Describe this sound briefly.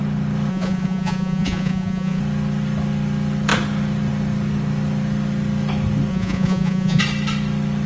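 Steady low machine hum.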